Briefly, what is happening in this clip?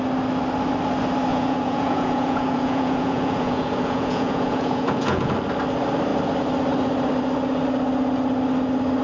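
Steady machine hum with a strong low drone, from machinery running.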